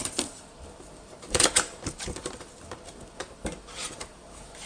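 Cardboard figure box being handled and opened: a string of sharp clicks and knocks from the cardboard and packaging, loudest in a quick cluster about one and a half seconds in.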